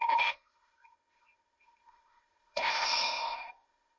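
A glass beer bottle clinks briefly against a drinking glass as beer is poured, ringing for a moment. About three seconds in comes a second of hissing noise that fades away.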